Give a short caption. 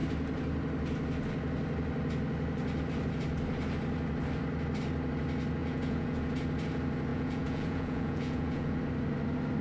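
Mercedes-Benz O530G Citaro articulated bus (Hess-built) driving along, its engine and drivetrain running steadily under way.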